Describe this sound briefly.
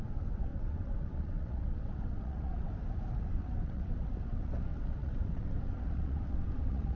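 Street traffic: vehicle engines running close by, a steady low rumble.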